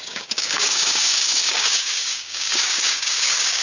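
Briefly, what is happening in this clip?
Aluminium foil being folded, crumpled and pressed by hand, crinkling as a sheet is wrapped around a foil food packet for a double layer.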